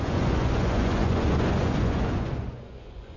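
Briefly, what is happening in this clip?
Rushing noise of a ballistic missile's rocket motor at lift-off.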